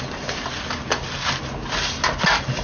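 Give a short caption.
Hands pressing panko breadcrumbs onto a breaded cutlet in a stainless steel tray: soft crunching and rustling of the crumbs, with a few sharp clicks and knocks against the metal tray.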